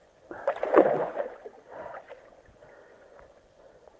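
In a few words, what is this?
water splashing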